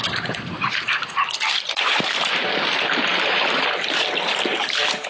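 Dogs wading into a shallow, stony river, their paws splashing in the flowing water. A dog whimpers briefly now and then.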